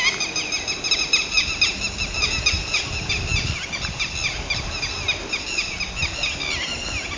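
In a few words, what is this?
animal chorus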